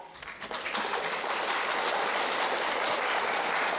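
An audience clapping, swelling over about the first second and then holding steady.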